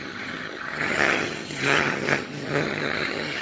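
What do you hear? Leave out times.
Align T-Rex 550E electric RC helicopter in flight. Its main rotor blades whoosh in repeated loud surges over a pitched whine from the motor and drivetrain that shifts as the headspeed and load change.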